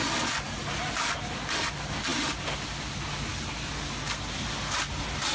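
A fire engine's motor running steadily, with short hissing bursts breaking in irregularly about every half second to a second.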